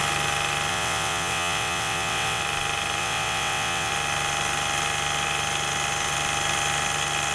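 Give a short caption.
Milling machine end mill at 1200 RPM cutting a slot in metal, a steady ringing whine of the cut over the spindle's hum.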